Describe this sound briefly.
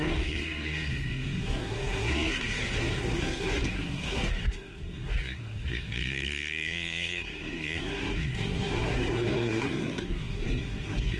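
A small dirt bike's engine heard from on board while racing. It revs up and down over and over as the throttle opens and closes through the track's corners and straights.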